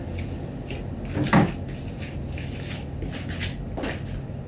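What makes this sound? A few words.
kitchen knife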